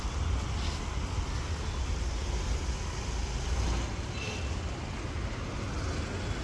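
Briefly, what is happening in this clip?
Busy street traffic rumbling steadily.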